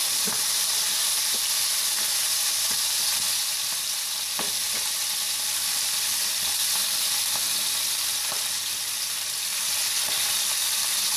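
Pieces of chicken adobo sizzling in oil in a frying pan, a steady high hiss. They were first simmered in their marinade and are now being browned. A few sharp clicks of metal tongs against the pan come as the pieces are turned.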